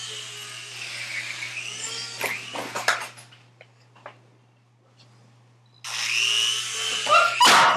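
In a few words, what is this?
toy helicopter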